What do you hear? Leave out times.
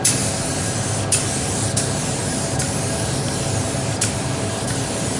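DeVilbiss SRi Pro Lite gravity-feed spray gun hissing steadily on compressed air while spraying a coat of clear leather lacquer.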